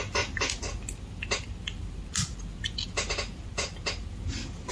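Small clear plastic craft pieces handled by hand on a tabletop: faint scattered clicks and rustles, with one sharper click about two seconds in.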